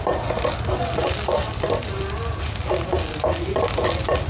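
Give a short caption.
Chopped garlic sizzling in hot oil in a wok, frying until fragrant, while a spatula stirs it, scraping and tapping against the pan in quick irregular strokes.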